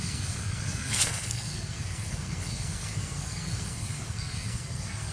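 Outdoor ambience: a steady low rumble with short, high chirps repeating about once a second, and one brief rustle about a second in.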